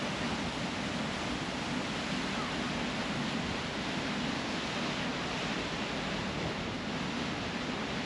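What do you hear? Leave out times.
Steady rush of a harbour ferry's churning wake and wind buffeting the microphone, over the low drone of the ferry's engine.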